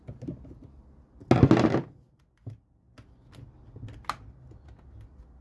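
Handling sounds of a plastic air filter and its parts being tried on a chainsaw: scattered light clicks and ticks, a loud burst of noise lasting about half a second about one and a half seconds in, and a sharp click with a brief ring about four seconds in.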